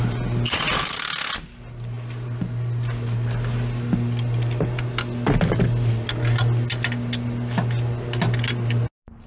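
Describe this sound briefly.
Socket wrench on a long extension working a bolt in the engine bay: scattered metallic clicks and taps of the tool.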